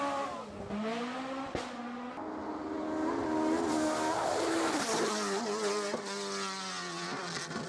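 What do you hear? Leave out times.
Rally car engines revving hard, the pitch climbing and dropping with gear changes and lifts, in several short segments cut together.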